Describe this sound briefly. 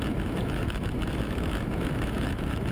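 Steady wind rush and road noise on the microphone of a camera mounted on a vehicle moving at speed, loud and unbroken, with no distinct engine note.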